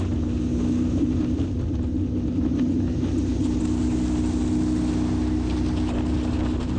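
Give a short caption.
Boat engine running steadily under way, a constant hum with a low rumble and no change in speed.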